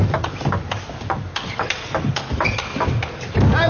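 Table tennis rally: the plastic ball clicking sharply off the players' bats and the table in quick, irregular succession.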